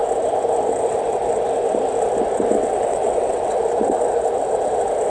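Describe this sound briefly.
Cat purring steadily.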